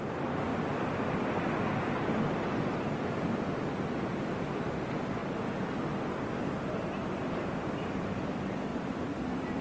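Steady rushing city ambience, like distant traffic and wind over a city at night, fading in quickly about a third of half a second in and holding level throughout.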